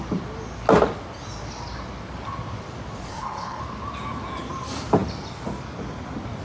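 Two sharp knocks about four seconds apart, the first much louder, with faint bird chirps in the background.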